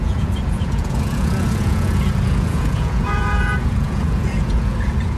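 Steady low rumble of slow city traffic heard from inside a car's cabin, with a vehicle horn sounding once for about half a second, a little past the middle.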